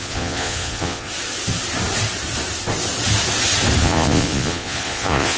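Soft rubbing swish of a T-bar pad applicator being dragged across a hardwood floor, spreading polyurethane finish. There is a short, louder sound about three and a half seconds in and another near the end.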